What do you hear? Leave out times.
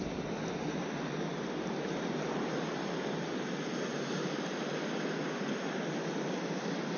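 Steady wash of shallow seawater lapping and splashing.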